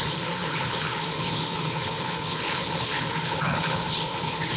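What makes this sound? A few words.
water tap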